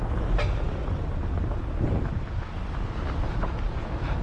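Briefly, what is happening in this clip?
Wind buffeting the microphone of a moving camera: a loud, steady low rumble, with a few faint, irregular clicks over it.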